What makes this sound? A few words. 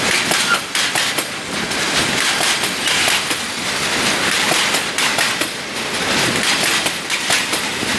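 freight train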